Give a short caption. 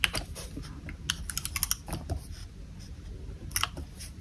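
Handheld tape roller clicking faintly as it is pressed and drawn along a paper page, in several short runs of rapid ticks.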